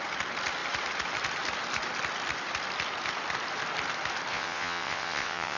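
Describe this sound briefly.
An audience applauding: dense, sustained clapping at an even level.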